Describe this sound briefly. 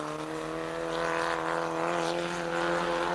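Rally car engines running at high revs, a strong steady note that rises and dips a little.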